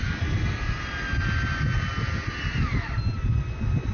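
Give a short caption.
Big-game fishing reel's drag screaming as a hooked fish pulls line off the spool.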